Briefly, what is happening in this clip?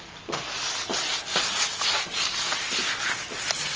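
Stiff bristle brush scrubbing a coarse granular seasoning into a whole pork carcass: repeated rough scraping strokes with a few sharper scratches.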